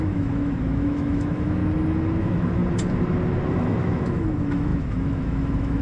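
International LoneStar semi truck's diesel engine pulling under way, heard from inside the cab over steady road rumble; its pitch climbs slowly and drops quickly twice as the transmission shifts up. A single sharp click about three seconds in.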